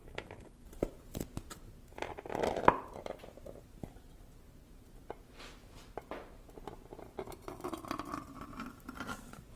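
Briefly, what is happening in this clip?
Metal ground-coffee tin being opened with a spoon: scattered small clicks and scrapes as the seal is pried up and lifted off.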